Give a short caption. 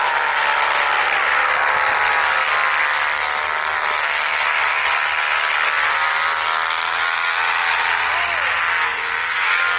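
Solo 210 single-cylinder two-stroke paramotor engine running under throttle for a take-off, its pitch rising and falling.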